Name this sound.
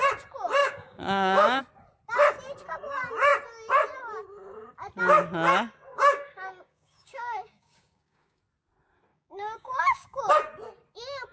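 dog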